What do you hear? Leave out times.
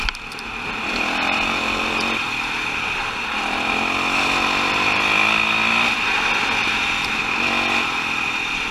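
KTM 525 XCW single-cylinder four-stroke dirt bike engine running under way, its revs rising and falling again and again with throttle and gear changes.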